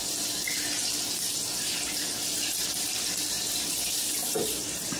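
Kitchen faucet running into a white farmhouse sink as hands are rinsed under the stream, a steady rush of water, with a light knock about four and a half seconds in.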